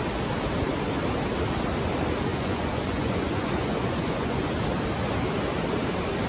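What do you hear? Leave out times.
Glacial meltwater river rushing as whitewater through a narrow rock gorge, a loud, steady, unbroken rush of water.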